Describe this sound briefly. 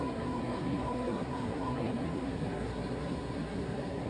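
MBTA Green Line light-rail train moving along the platform: a steady rumble of wheels on rail.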